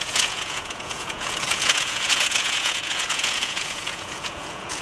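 Paper fast-food bag and foil-lined burger wrappers rustling and crinkling as the food is unpacked: a dense crackle of small clicks that is loudest in the middle.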